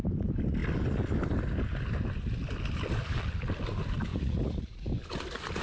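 Wind buffeting the microphone, a steady heavy rumble, with irregular higher rustling noise over it.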